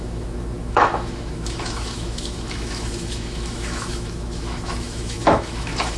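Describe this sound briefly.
Bare hands squishing and kneading a raw meatloaf mixture of ground beef, egg and oatmeal in a mixing bowl: a run of soft wet squelches, with three sharper, louder squelches spread through it.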